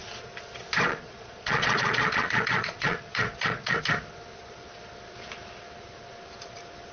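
Stepper motor driving the mill's X-axis ball screw in short jogs: one short burst about a second in, then about ten quick bursts at roughly four a second over two and a half seconds.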